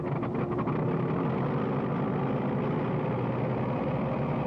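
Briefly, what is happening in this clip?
Motorboat engine running steadily at speed.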